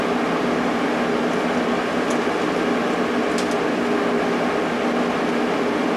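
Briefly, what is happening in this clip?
Steady hum of an opened-up Amiga 3000 computer running on the bench, its power-supply fan and drives whirring.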